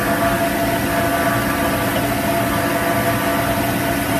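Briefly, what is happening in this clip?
1999 Milltronics ML-17/40 CNC lathe running with its spindle and three-jaw chuck turning.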